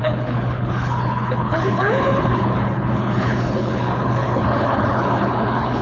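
Steady low hum under a constant bed of background noise, like distant traffic or room noise.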